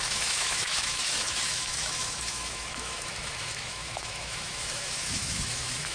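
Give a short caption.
Bicycle tyres rolling over a leaf-strewn woodland trail, an even crackling patter of many small ticks.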